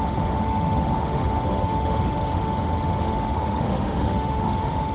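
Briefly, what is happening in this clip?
Onboard running sound of a BR-built Class 319 electric multiple unit at steady high speed: a constant rumble of wheels on the track.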